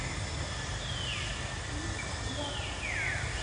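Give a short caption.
Outdoor ambience with a steady background hiss and rumble, over which an animal gives about half a dozen short, high calls that drop sharply in pitch, scattered through.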